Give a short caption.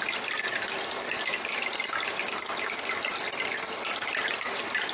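Thin stream of water falling into a shallow ceramic basin of water: a steady trickle of small drips and splashes.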